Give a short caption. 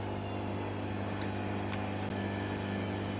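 Hotpoint Aquarius WMA58 washing machine running with a steady low drone from its turning drum, the drum bearings very badly worn.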